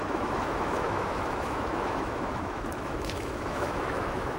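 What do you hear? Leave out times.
Sea swell washing and churning, an even, unbroken rush of water with no distinct wave crashes.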